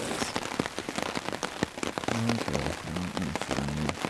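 Heavy rain falling on a tarp shelter overhead: a dense, continuous stream of individual drop hits. A few short low hums sound in the second half.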